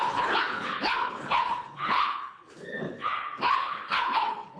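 Eight-week-old puppies barking and yapping as they squabble over a bone: a string of short, high-pitched barks, about two a second.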